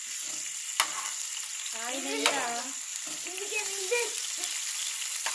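Sliced onions sizzling in hot oil in a frying pan as they are stirred with a steel ladle, with a sharp clink about a second in. A voice briefly calls out around two to three seconds in.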